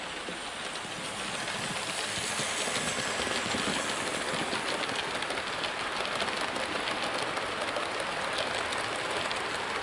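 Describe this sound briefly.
Model trains running on the layout's track: a steady rumble and clatter of wheels on rail.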